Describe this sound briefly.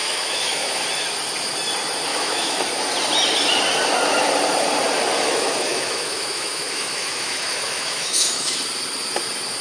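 Steady high-pitched drone of insects.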